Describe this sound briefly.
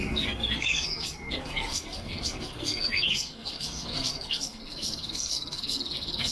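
Caged songbirds singing and chirping: a continual run of quick chirps and twitters, broken by several long trilled notes each held on one high pitch.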